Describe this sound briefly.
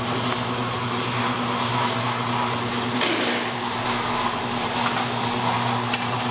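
A steady, low mechanical hum from a running machine, with a few light clicks and knocks over it.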